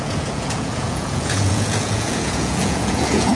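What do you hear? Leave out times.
Street traffic: cars driving slowly past on a cobblestone street, with a steady engine hum.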